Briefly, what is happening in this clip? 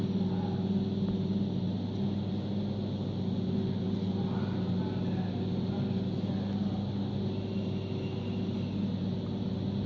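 Steady low hum of a running motor or appliance, with several tones in it and no change in level.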